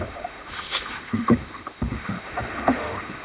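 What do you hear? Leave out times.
Paddling a small boat on a river: a few light, irregular knocks and drips of the paddle against the hull.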